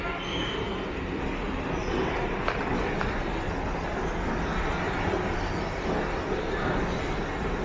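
Steady, loud low rumble of moving vehicles, with no clear start or stop.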